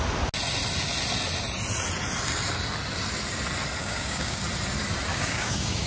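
Volt Flamethrower handheld fountain firework burning with a steady hiss as it sprays flame and sparks.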